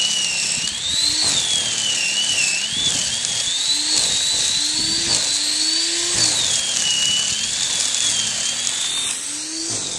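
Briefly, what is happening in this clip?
Corded electric snow thrower running, its motor whine rising and falling in pitch as the auger takes in snow and throws it out the chute.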